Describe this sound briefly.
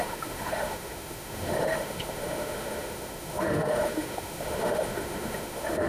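Muffled water noise picked up by an underwater camera.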